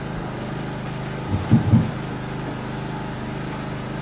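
A steady low hum with a buzz of evenly spaced overtones, with three brief low sounds about one and a half to two seconds in.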